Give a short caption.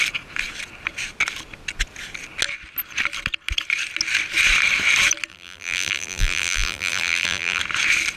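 Close rustling, scraping and many small knocks from a GoPro Session camera worn by a walking cat: the mount jostles with each step, and grass and leaves brush against the camera.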